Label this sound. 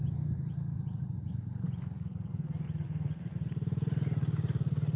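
vehicle engine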